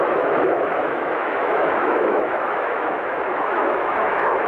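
Steady rushing jet noise from a de Havilland Sea Vixen's twin Rolls-Royce Avon turbojets as the aircraft flies a banking display pass, easing slightly about three seconds in.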